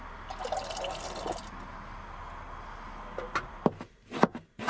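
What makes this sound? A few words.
knife chopping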